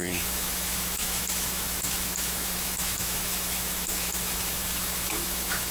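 Computer mouse button clicked about once a second, each click a quick double tick of press and release, as the photos are paged through.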